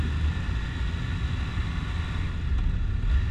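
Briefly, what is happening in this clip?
Motorcycle engine running steadily while cruising along in traffic, with wind rumbling on the microphone.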